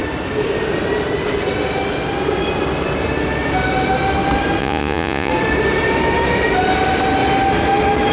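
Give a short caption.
Electric trains moving through a station. An NS double-deck train's traction motors whine in several tones that keep rising in pitch as it accelerates, while the Fyra V250 high-speed train rolls in alongside. The rumble of wheels on rail.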